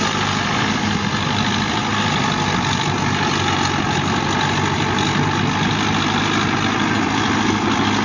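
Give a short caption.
Caterpillar D3K crawler bulldozer's diesel engine running steadily as the machine pushes a load of dirt and rock with its blade.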